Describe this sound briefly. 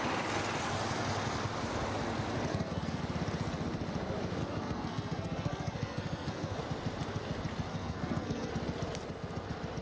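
Firefighting helicopter overhead, its rotor beating in a fast, even chop over a steady rush of engine and air noise.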